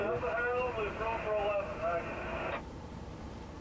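A voice heard over the train's two-way radio in the locomotive cab, sounding thin and narrow, which cuts off abruptly a little under three seconds in. After it, only the low steady background noise of the moving cab remains.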